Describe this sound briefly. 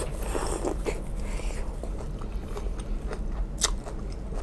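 Close-up eating sounds: biting into a sauce-coated ear of boiled corn on the cob, with crunching, chewing and small wet mouth clicks.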